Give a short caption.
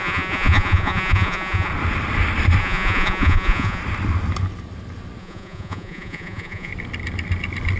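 Skis hissing through off-piste snow in swishing surges as the skier turns, with wind rumble on the action-camera microphone and a few sharp knocks.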